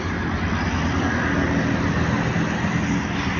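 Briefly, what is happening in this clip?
Steady rumble of road traffic, with a low engine hum from vehicles on the road.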